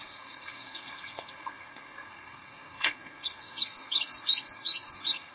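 Felt-tip Sharpie marker squeaking faintly on paper while petal loops are drawn, in short, high, falling squeaks, a few at first and then a quick run of about three a second. One sharp click comes about three seconds in.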